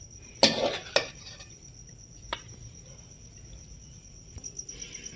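Crickets chirping in a steady high trill, which pulses rapidly near the end. About a second in, a metal ladle scrapes and knocks against an aluminium cooking pot and a clay bowl while saag is served, and there are a couple of sharper clinks after it.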